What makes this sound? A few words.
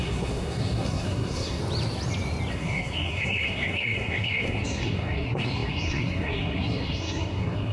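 bird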